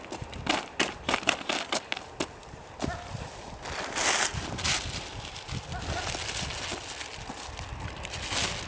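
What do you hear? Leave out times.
Irregular crunching and crackling as a large orange PVC sewer pipe is worked down over a smaller drain outlet standing in a gravel bed: plastic scraping on plastic and gravel shifting underfoot.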